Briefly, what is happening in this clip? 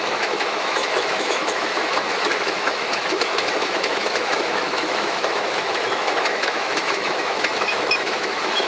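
1883 Hunslet narrow-gauge steam locomotive running steadily along the line, heard close up from its tender: a constant clatter of wheels and motion over the rails.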